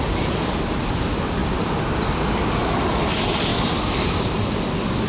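Traffic on a rain-soaked street: a steady rumble with tyres hissing on wet asphalt, swelling briefly about three seconds in as a car passes close by.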